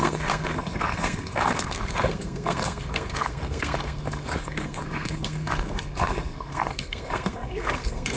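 Footsteps crunching on a gravel trail, several people walking at an uneven pace. Among them are sharper taps, such as one a little before four seconds in, from walking sticks striking the stones.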